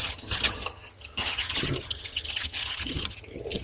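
Foil wrapper of a 2020 Bowman Platinum baseball card pack crinkling and crackling as it is handled, with a few soft knocks at first and steady crackling from about one and a half seconds in.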